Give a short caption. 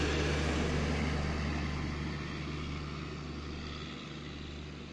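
Express train's passenger coaches rolling past close by, the wheels clattering over the rail joints.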